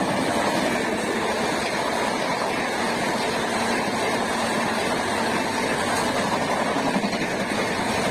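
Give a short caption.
Passenger coaches of an express train rushing past at about 110 km/h: a steady, loud rush of wheels on rail and wind noise.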